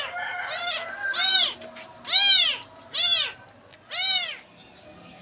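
Kittens mewing loudly and repeatedly: about five high-pitched cries, each rising and then falling, in the first four seconds or so.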